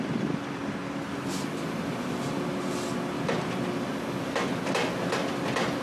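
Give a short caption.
Hydraulic excavator running as it works its arm over precast concrete units.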